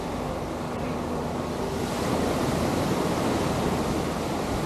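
Atlantic surf washing onto a sandy beach, a steady rush of breaking waves that swells slightly about two seconds in, with some wind on the microphone.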